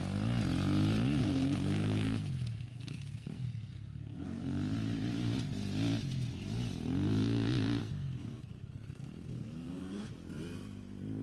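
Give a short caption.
Enduro dirt bikes, a KTM XC-W 125 two-stroke and an EXC-F 250 four-stroke, revving up and down as they ride a tight practice course. The engine pitch keeps rising and falling with throttle and gear changes.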